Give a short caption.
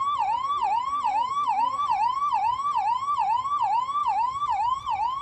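Fire engine siren sounding loudly in a fast yelp.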